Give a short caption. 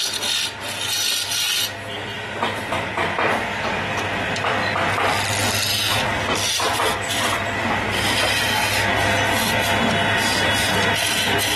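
Hand-held turning tool cutting a spinning wooden table-leg blank on a wood lathe: a run of short cutting strokes that stop and start.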